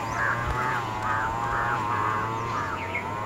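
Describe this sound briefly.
A flying insect buzzing close by.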